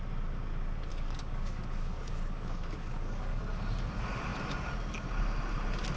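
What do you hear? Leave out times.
Heavy truck's diesel engine heard from inside the cab, running steadily at idle.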